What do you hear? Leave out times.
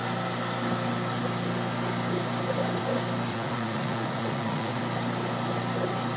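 Electric juicer's motor running with a steady hum as pieces of produce are fed through it, with a few faint ticks.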